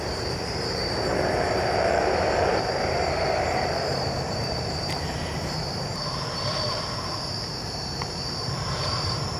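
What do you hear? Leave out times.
A chorus of crickets chirping: a steady, high, pulsing trill that never lets up. Underneath it, faint low background noise swells now and then.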